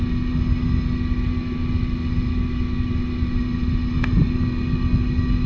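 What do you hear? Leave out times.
Romet Ogar 200 moped's single-cylinder two-stroke Jawa 223 engine running under way, heard from the rider's camera.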